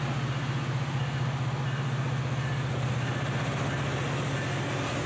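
Amtrak EMD F59PHI diesel locomotive approaching and running close past, its two-stroke V12 engine making a steady, rapidly pulsing low drone over an even rumble of wheels on rail, loud throughout.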